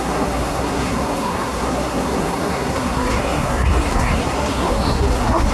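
Steady outdoor background noise with a few short rising bird chirps around the middle. From about three and a half seconds in comes a faint low rumble as a Class 170 Turbostar diesel multiple unit approaches in the distance.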